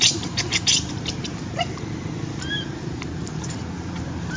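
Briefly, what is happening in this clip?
Short high squeaks from a baby monkey: one.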